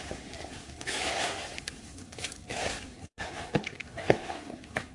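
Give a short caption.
Dry puffed rice being tossed and mixed by hand with cooked chickpeas in a bowl: crisp rustling and crunching in repeated bursts, cut off abruptly a couple of times.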